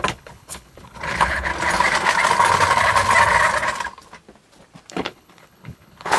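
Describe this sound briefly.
Plastic stretch wrap being pulled off a handheld dispenser roll around a stack of stretcher frames, in two long rattling pulls after a short first one, with rustling and clicks of the film being handled.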